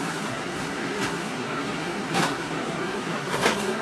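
Hot-air fryer running, its fan giving a steady hum and rush of air. A few short clicks and knocks sound over it, the last one near the end.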